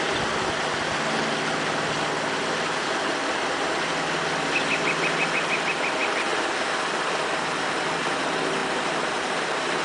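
Steady outdoor ambient hiss over a calm lake at dusk, with a quick run of about ten high ticks near the middle.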